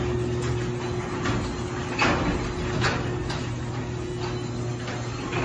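Chamberlain B970 belt-drive DC garage door opener running as it lowers a sectional garage door: a steady motor hum, with irregular clicks and clatters as the door runs down, the loudest about two seconds in.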